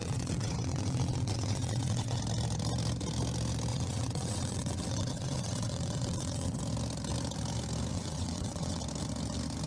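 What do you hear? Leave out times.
Pro Mod drag cars' big V8 engines idling loudly and steadily at the starting line.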